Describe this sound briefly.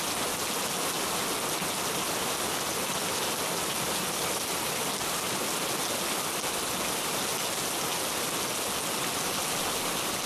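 Steady rain falling, a dense even hiss with fine ticks of individual drops.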